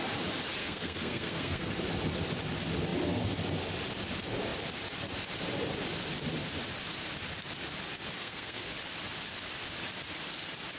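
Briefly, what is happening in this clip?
Heavy thunderstorm rain pouring steadily, a loud, even hiss.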